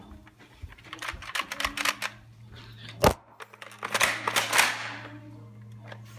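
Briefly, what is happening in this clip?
Sharp plastic clicks and clacks of a single-shot Nerf blaster being worked by hand, in irregular groups.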